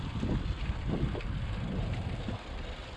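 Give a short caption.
Wind buffeting the microphone of a camera riding along on a moving bicycle: an uneven low rumble that swells and dips.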